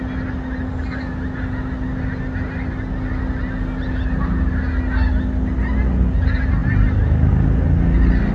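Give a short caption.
A large flock of migrating geese calling in flight overhead.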